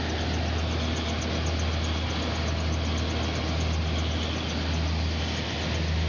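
Small family rice milling machine running steadily, milled rice pouring down its chute: a loud, even low hum under a rushing hiss, with a fast light ticking on top.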